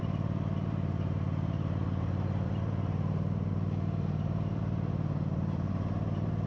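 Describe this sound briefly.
Cub Cadet riding lawn mower's engine running steadily as the mower is driven across the grass.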